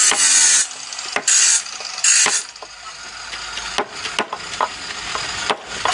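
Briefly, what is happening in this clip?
Knife blade carving a wooden handle against a wooden plank.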